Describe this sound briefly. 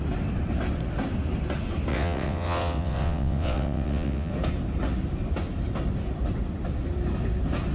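Railroad cars rolling past: a steady low rumble with wheels clicking over the rail joints.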